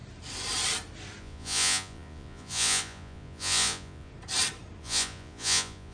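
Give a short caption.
Stainless steel air-conditioner fin comb scraped through the thin metal fins of a condenser coil, straightening them.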